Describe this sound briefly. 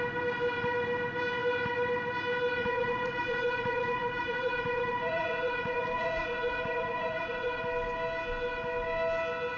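A sustained drone of steady held tones rich in overtones, over a rough lower rumble.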